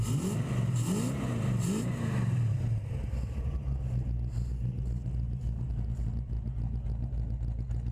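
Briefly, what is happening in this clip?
Small-block Chevy 350 V8, bored .040 over with Vortec heads and a Crane Energizer 282 camshaft, idling steadily through an AP XLerator muffler and dual tips.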